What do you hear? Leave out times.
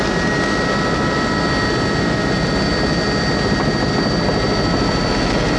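Helicopter in flight heard from inside the cabin: a loud, steady engine and rotor drone with several high, steady whining tones over it.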